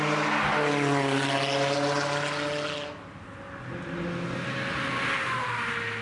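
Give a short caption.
Porsche 911 (996) flat-six engine revving hard as the car accelerates past out of a corner, its note rising.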